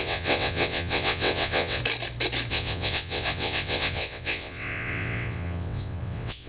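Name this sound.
hand saw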